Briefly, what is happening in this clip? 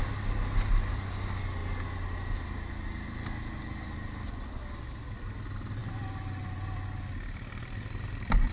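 Can-Am Outlander ATV engine running as it rides along a gravel woods road; the engine note holds steady.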